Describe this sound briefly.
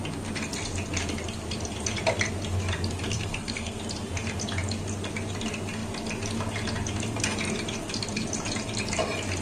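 Hot cooking oil sizzling and crackling steadily around mathri deep-frying in a pan.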